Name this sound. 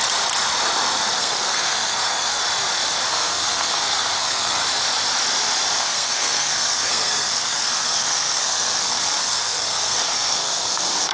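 insects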